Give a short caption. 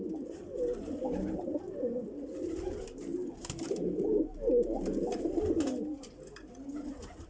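Domestic pigeons cooing in a loft: a continuous low, warbling coo with scattered short clicks and rustles.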